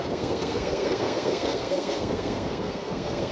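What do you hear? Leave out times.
Passenger train coaches running over the rails, heard from an open coach door: a steady rumble and clatter of the wheels, with faint high wheel squeal a couple of times as the train rounds curves.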